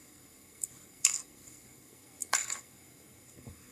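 Tweezers taking tiny pin tumblers out of a Keso 2000S lock's pin bar and dropping them one by one onto a folded paper sorting tray: a few short clicks, about a second apart.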